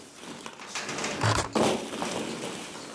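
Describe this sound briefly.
Plastic ball-pit balls clattering and rustling as a capuchin monkey leaps and scrambles through a pit full of them, with sharp thumps among the rattle.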